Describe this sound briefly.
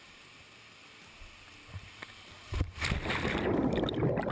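Steady rush of a canyon waterfall.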